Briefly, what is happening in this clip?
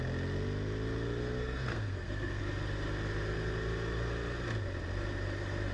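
BMW R1200R LC's boxer-twin engine running on the move, heard from on board over a steady rushing noise. The engine note climbs and falls with throttle and gear changes.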